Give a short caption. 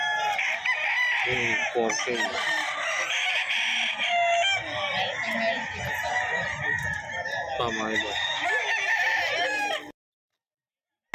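Many gamefowl roosters crowing over one another, with clucking, in a dense chorus.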